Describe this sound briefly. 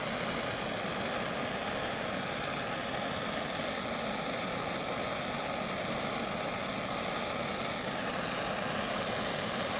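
Propane torch flame burning steadily with a continuous rushing noise while it heats a copper sweat joint for soldering.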